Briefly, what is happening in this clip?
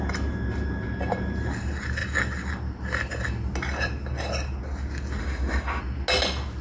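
Metal spoon scraping and tapping on a ceramic plate as it stirs a spice-and-olive-oil paste, with a light ringing from the plate, over a steady low hum.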